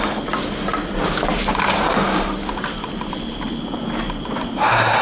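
Handling noise as objects are picked up: scattered light clicks and knocks, then a short, louder burst of noise about four and a half seconds in.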